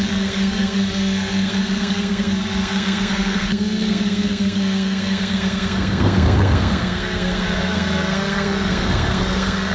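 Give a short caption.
DJI F450 quadcopter's electric motors and propellers humming steadily at one pitch, picked up by the camera mounted on the drone. Several short gusts of wind rush over the microphone along the way.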